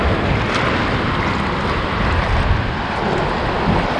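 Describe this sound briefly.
Small Baltic Sea waves washing steadily onto a sandy shore, with wind buffeting the microphone.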